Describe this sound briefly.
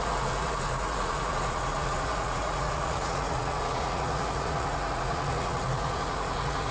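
Kubota DC-105X combine harvester's diesel engine running steadily at idle.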